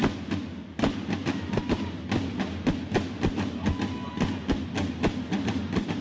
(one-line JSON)
{"title": "Feltre (Belluno) Italy", "date": "2010-08-16 23:01:00", "description": "Palio di Feltre (7 agosto 2010): tamburi e rullanti accompagnano gli sbandieratori delle contrade.", "latitude": "46.02", "longitude": "11.91", "timezone": "Europe/Berlin"}